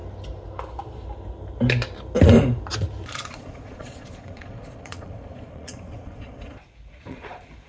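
Kitchen handling noises over a steady low hum: a thump about two seconds in, then a louder, deeper knock just after, followed by a few small clicks. The hum stops about seven seconds in.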